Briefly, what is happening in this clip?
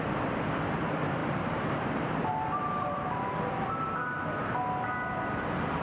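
Steady vehicle and traffic-type noise.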